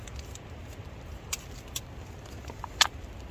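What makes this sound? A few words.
spoon and pot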